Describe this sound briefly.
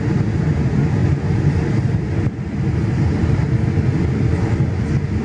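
Steady cabin noise of a Boeing 787 Dreamliner in flight, heard from a window seat by the wing: engine and airflow as an even, low rumble.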